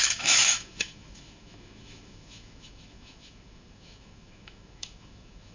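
Canon AE-1 Program with a Canon Motor Drive MA firing a single frame: a sharp shutter click followed immediately by the short whir of the motor advancing, all over within about a second. Faint handling clicks follow as the camera is turned over.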